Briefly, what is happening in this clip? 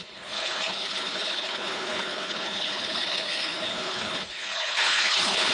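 Narrow belt grinder running while a flat piece of steel is pressed against the abrasive belt to grind a knife profile.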